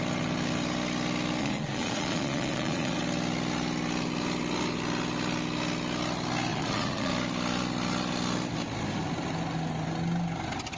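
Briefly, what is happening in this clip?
Tractor diesel engines pulling against each other in a tug-of-war.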